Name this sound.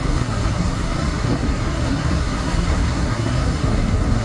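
moped engine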